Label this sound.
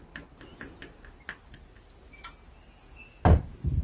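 clay jug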